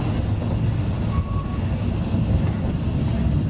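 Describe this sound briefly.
East Broad Top narrow-gauge train pulled by steam locomotive No. 15, heard from a car just behind the tender while under way. A steady rumble of wheels on rail with an occasional rail-joint click.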